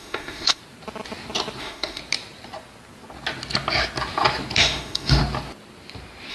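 Plastic LEGO parts clicking and clattering as they are handled and set down on a wooden tabletop: one sharp click about half a second in, a few light clicks after it, then a busier run of clicks and knocks with a duller knock near the end.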